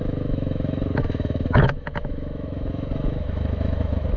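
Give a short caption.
Dirt bike engine running at low speed over a rocky trail, heard from the rider's helmet, with several sharp knocks and clatter.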